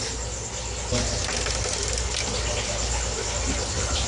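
Snake vibrating its tail rapidly against the glass of its enclosure: a faint, fast, dry rattling buzz that starts about a second in and lasts nearly three seconds. It is a defensive display that mimics a rattlesnake's rattle.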